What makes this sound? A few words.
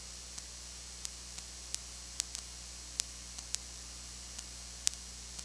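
recording noise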